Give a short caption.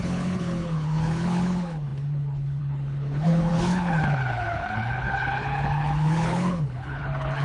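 Turbocharged Nissan 240SX drift car heard from inside the cabin: its engine revs up and down over and over through a drift run, with the tires squealing as the car slides.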